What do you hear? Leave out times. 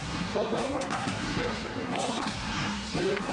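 Gloved punches repeatedly striking handheld strike shields, a run of dull thuds at an uneven pace, with people talking in the background.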